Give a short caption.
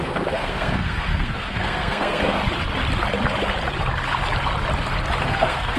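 Water washing and trickling against a kayak, a steady crackly wash with a low rumble underneath.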